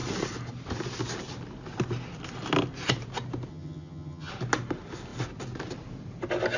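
Cardboard processor retail box being handled and turned on a rubber work mat: rustling and scraping of card with scattered light taps and clicks.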